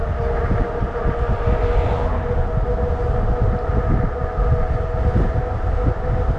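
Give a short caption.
Motorcycle engine running steadily at cruising speed.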